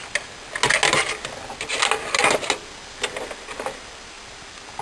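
A few light clicks and taps, about a second in and again around two to two and a half seconds in, from a circuit board being handled and set on the metal frame of a preheater. A steady hiss runs underneath.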